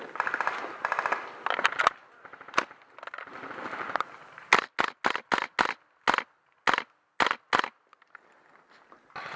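Airsoft rifle firing a quick string of about ten single shots, sharp cracks a quarter to half a second apart, starting about halfway in. Before that, a spell of irregular rattling.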